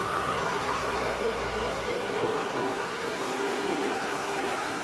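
Acra Mill vertical milling machine's spindle and head running, with a whine that slides slowly down in pitch as the spindle speed is turned down. A low hum under it drops away about two seconds in.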